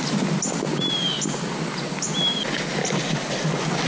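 Birds calling: two short, slightly falling whistles and several brief, higher chirps between them. Close rustling and light knocks of clothing and hands come through over the calls.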